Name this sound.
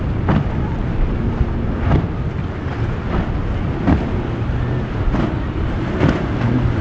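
boat engine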